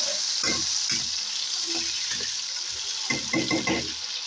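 Chopped tomatoes sizzling as they fry in oil in a non-stick kadhai, with a spoon scraping and knocking against the pan as they are stirred, several quick strokes near the end. The sizzle cuts off suddenly just before the end.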